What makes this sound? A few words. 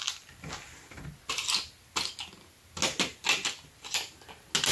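Lego pieces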